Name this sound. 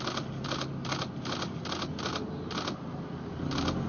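camera shutter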